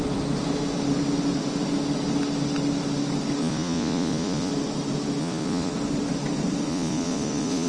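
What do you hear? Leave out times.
Steady hum of a small motor on a jon boat, running unchanged with a few faint ticks.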